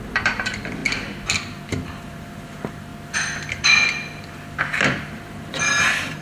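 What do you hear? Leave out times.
Scattered metal clicks, taps and clinks of a ratchet wrench and bolts on a metal pump cover as it is bolted up, a few of them ringing briefly.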